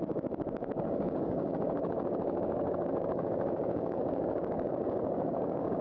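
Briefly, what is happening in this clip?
Bell 206 JetRanger helicopter in flight, heard from on board: the main rotor's steady rapid beat over the running turbine.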